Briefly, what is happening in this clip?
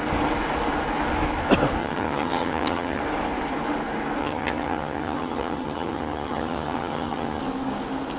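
Bicycle riding along a path: steady rolling tyre and drivetrain noise with a steady hum, and scattered knocks and rattles from bumps.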